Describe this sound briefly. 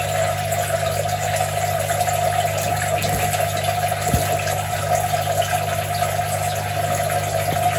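A steady low hum with an even rushing noise under it, unchanging throughout.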